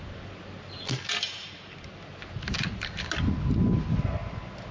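Reximex Pretensis PCP air rifle firing one pellet about a second in, a sharp crack with a smaller crack just after it. Less than two seconds later comes a run of sharp metallic clicks as the action is cycled for the next shot.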